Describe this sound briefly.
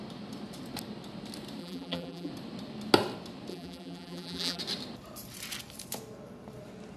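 Kitchen clatter during food preparation: scattered light clinks and knocks of utensils and kitchenware over a steady low appliance hum.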